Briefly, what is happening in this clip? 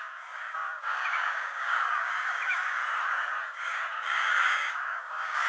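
A large flock of crows cawing, many calls overlapping into a continuous chorus with no pauses.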